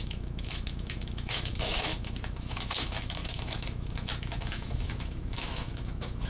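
A 2014 Topps Heritage baseball card pack's wrapper crinkling and crackling as it is torn open and the stack of cards pulled out, with louder crackles about one and two and a half seconds in.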